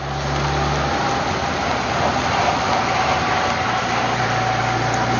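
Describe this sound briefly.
Engine of a vehicle following a time-trial cyclist running steadily, with an even hiss from tyres and rain on the wet road.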